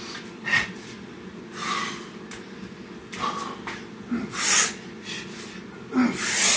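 A man breathing hard while exercising: about six loud, hissing breaths, roughly one every second, over a steady low hum.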